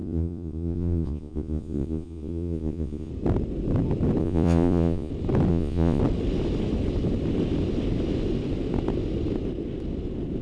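Wind buffeting a helmet-mounted microphone on a moving motorcycle, with the bike's engine and road noise underneath as it rides a rough, broken country road. A few sharp knocks come between about four and six seconds in.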